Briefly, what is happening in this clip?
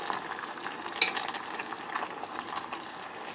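Simmering liquid in a stainless steel pot on a gas stove, bubbling and hissing in two long stretches. Between and after them come sharp clinks of the metal lid and a ladle against the pot.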